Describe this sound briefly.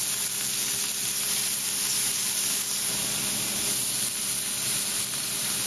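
Marinated fish fillets sizzling steadily in oil on a flat griddle.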